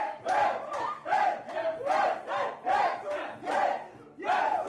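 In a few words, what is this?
crowd chanting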